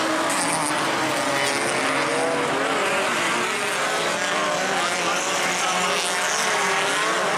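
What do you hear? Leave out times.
Several autocross race cars' engines revving hard, their pitch rising and falling again and again as the drivers shift gears, with more than one car heard at once.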